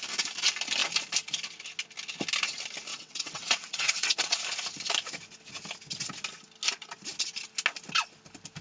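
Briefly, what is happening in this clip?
Sped-up floor-work noise: a rapid, jumbled run of clicks, scrapes and rustles from plastic underlayment membrane being unrolled and handled on a plywood subfloor, over a faint steady hum.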